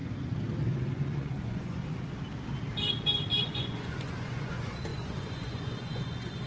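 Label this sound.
plastic container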